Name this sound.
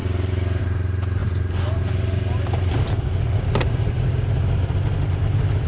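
snowmobile engine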